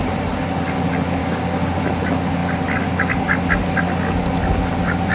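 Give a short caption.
Domestic ducks quacking.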